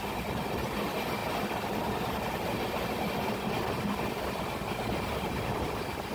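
Steady rumble of an Indian Railways passenger coach's wheels running along the track, heard from the coach's open doorway as the express comes into a station.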